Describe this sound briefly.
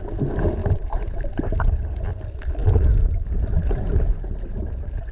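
Water heard through a submerged camera: a muffled, steady low rumble with gurgling water movement and occasional sharp clicks.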